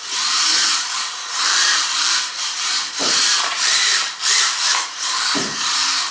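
WLtoys K969 mini RC drift car's small electric motor whining up and down in repeated throttle bursts, with its tyres scrubbing across a tile floor as it drifts.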